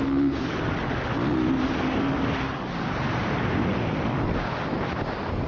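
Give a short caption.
Motocross bike engine revving up and falling back as it is ridden hard around a dirt track, with heavy wind noise on the microphone.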